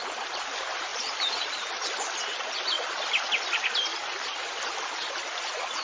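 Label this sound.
birds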